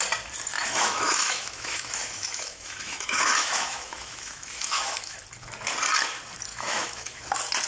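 Steel shovel blades scraping on a concrete floor and churning through a mix of soil, sand, plastic bags and cans, in repeated strokes about a second apart.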